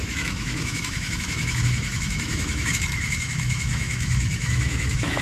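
Spinning reel being cranked steadily, its gears and rotor giving a quiet, rapid mechanical whirr as the line is wound in.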